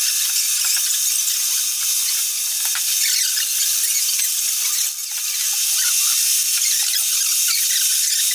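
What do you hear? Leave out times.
Horizontal milling machine's disc cutter cutting a tooth into a solid brass escapement blank.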